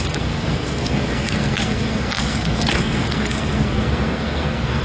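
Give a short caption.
Cats chewing and licking wet cat food from metal dishes close up: irregular wet clicks and smacks over a steady low background rumble.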